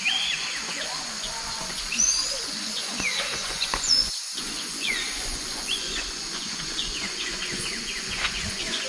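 Small birds chirping in short, scattered calls over steady outdoor background noise, with a brief dropout about halfway through.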